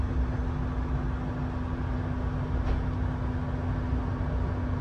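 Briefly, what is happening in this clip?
Steady low rumble and hum inside a compartment of the Cassiopeia sleeper train, with a faint even tone held over it.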